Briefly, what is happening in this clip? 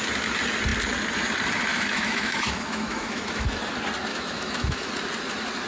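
HO scale model passenger train running on the layout.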